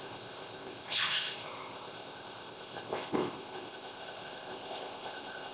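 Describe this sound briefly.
Sugar syrup for jalebi boiling hard in a pan, a steady fizzing hiss as it thickens close to done. A few short knocks of the stirring spatula against the pan.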